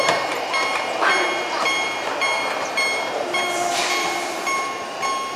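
Railway level-crossing signal ringing its warning bell with its red lamp lit, a steady repeated ding-ding that keeps on throughout.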